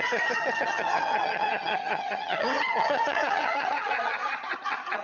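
A woman's loud, long, high-pitched scream of delight, slowly falling in pitch, that gives way about two and a half seconds in to laughter from several people.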